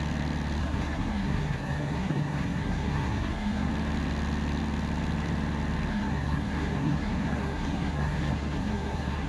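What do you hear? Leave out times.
A propeller aircraft's engine running steadily in flight, heard close up from the aircraft itself. It makes a continuous drone under a rush of air noise, and its pitch shifts slightly a couple of times.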